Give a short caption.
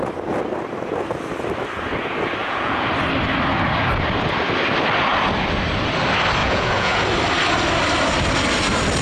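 Qantas Boeing 737-800 with CFM56 jet engines on landing approach, gear down, flying low overhead.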